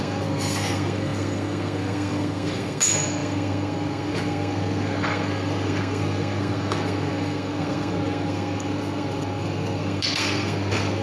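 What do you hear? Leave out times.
Steady low hum of shoe-factory machinery.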